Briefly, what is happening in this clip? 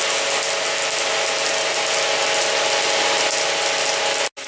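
A mechanical Nipkow-disk telecine running: a 16mm film projector and the motor-driven scanning disk make a steady mechanical whir with a faint steady tone.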